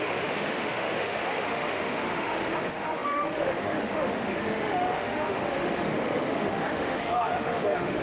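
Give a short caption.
Crowd babble: many people talking at once in a steady, busy din, with no one voice standing out.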